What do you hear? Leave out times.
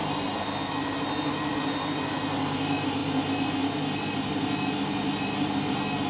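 Candy Grand'O Vita front-loading washing machine winding down from a spin.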